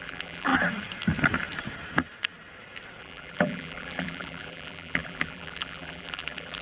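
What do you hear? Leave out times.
Heavy typhoon rain and tyre hiss on a flooded, wet road from a moving motorcycle, with raindrops ticking sharply against the camera.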